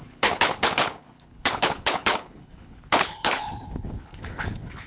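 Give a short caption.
Pistol fire in a practical-shooting stage run: quick strings of two to five shots with short pauses between as the shooter moves from one position to the next.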